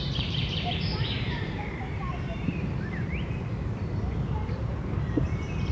Beselich-Niedertiefenbach, Deutschland - walk in the forest
Summer evening, wlking in the forest near village, ambience
(Sony PCM D50, Primo EM172)
3 July 2015, 21:00